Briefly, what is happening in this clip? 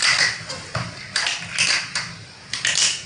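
Plastic building blocks clattering and clicking on a tile floor as children pick through the pile and press pieces together: a string of irregular sharp clicks and knocks.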